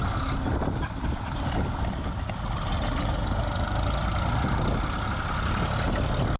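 Small vintage tractor engine running steadily as it pulls a mounted plough through stubble, with heavy wind rumble on the microphone. The sound drops out for a moment near the end.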